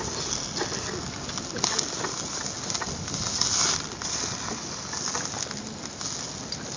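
Food sizzling on a small wood-fired grill, the hiss swelling about three and a half seconds in as smoke rises, with a few sharp crackles from the fire.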